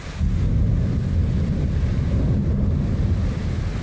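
Thunder rumbling over steady heavy rain: a deep rumble sets in suddenly about half a second in and slowly fades over the next few seconds, with the hiss of rain throughout.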